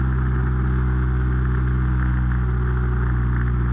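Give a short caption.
RC Piper Cub tow plane's engine running in flight with wind rushing over the onboard camera, while towing a glider.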